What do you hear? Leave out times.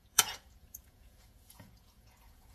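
Metal utensils stirring shrimp ceviche in a bowl: intermittent clinks and scrapes of metal against the bowl.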